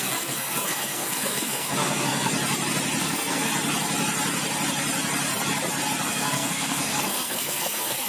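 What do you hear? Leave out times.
Large sawmill band saw running and ripping bengkirai hardwood into boards: a loud, steady machine din.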